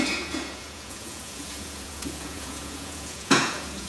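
Water droplets sizzling off an empty aluminium wok heating on the stove: a steady crackling hiss, with two brief louder bursts, one at the start and one about three and a half seconds in.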